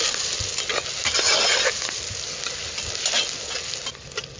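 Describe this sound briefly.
Food frying in a pan and being stirred, with sharp clicks and scrapes of a utensil.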